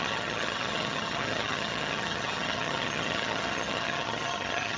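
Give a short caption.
Truck-mounted borewell drilling rig running steadily while drilling, its engine and drive giving a constant hum under a hissing, rattling din.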